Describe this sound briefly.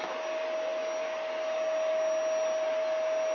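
Electric appliance motor running steadily with a constant whine.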